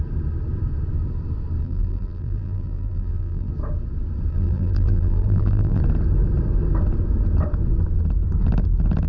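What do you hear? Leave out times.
Toyota Tacoma driving on a rough dirt trail.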